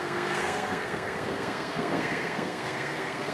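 Steady mechanical noise of a running vehicle, with a faint held hum underneath.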